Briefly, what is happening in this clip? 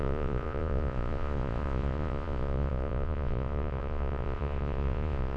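Yamaha NMAX scooter's single-cylinder engine running under way with steady wind rush on the camera, its pitch holding with small rises and dips as the speed climbs.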